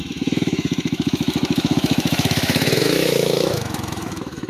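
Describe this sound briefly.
A 1980 Honda XR500R dirt bike's single-cylinder four-stroke engine revving up and down as it is ridden around, swelling and fading several times.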